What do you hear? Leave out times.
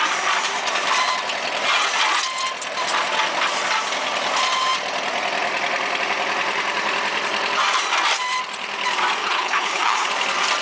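Tractor engine idling steadily.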